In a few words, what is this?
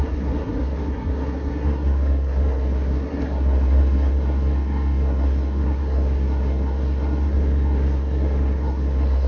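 excavator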